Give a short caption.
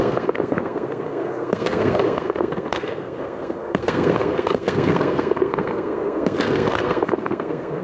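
A consumer firework battery (Röder Blackboxx 'Süßes Gift') firing shot after shot, with bursts of stars and dense crackling.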